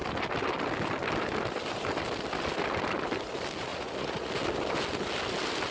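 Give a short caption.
Bass boat running at speed across choppy water: outboard motor running under a steady loud rush of wind over the microphone, with the hull slapping through the whitecaps.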